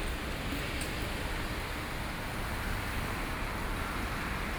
Linsen N. Rd., Zhongshan Dist. - walking on the Road
Walking on the road （ Linsen N. Rd.）, Traffic Sound, Binaural recordings, Zoom H4n + Soundman OKM II